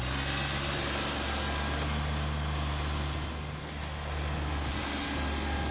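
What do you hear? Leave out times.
Kubota compact tractor's diesel engine running hard under load as the loader bucket pries at a maple stump.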